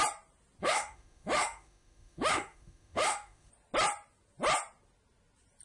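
A dog barking seven times in a steady series, about one bark every 0.7 seconds, each bark loud and short with a falling pitch.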